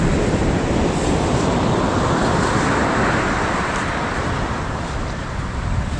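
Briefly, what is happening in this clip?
Wind buffeting the microphone on an open beach: a loud, steady low rumble.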